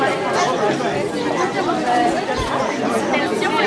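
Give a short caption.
Crowd chatter: many people talking at once in a steady, overlapping babble of voices.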